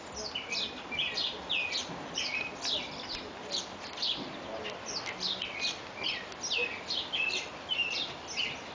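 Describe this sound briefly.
Birds chirping outdoors: a steady run of short, quick, high notes that fall in pitch, repeated over and over.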